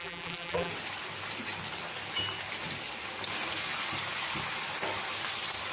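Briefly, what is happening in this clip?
Chicken and potato curry sizzling in a nonstick pan as it is fried down in thick gravy, a steady frying hiss with a few sharp knocks and scrapes of a silicone spatula against the pan as it is stirred.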